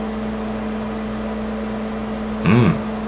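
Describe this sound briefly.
Steady low electrical hum.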